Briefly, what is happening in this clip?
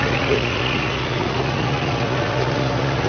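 Kubota 45 hp tractor's diesel engine running steadily.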